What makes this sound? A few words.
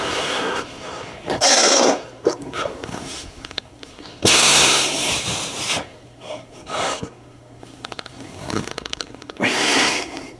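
breathing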